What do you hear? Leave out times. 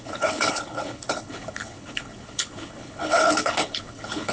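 Kitchen utensils and metal dishes clinking and knocking.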